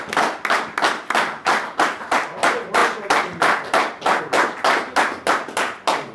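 A small group clapping together in a steady rhythm, about four claps a second: applause for a prize being presented.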